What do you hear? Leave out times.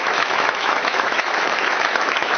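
Audience applauding steadily.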